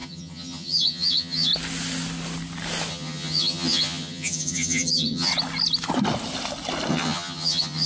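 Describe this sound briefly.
Outdoor ambience at a lakeshore.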